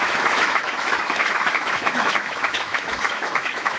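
Audience applauding steadily, a dense patter of many hands clapping, easing slightly near the end.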